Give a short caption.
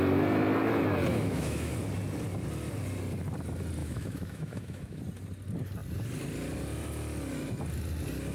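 Yamaha Ténéré 700's parallel-twin engine being ridden off-road, revving up and down.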